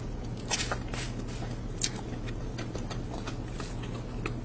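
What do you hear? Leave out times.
Eating rice and mutton curry by hand: wet chewing and biting with scattered crisp crunches, and the squish of fingers mixing rice into curry, over a steady low hum.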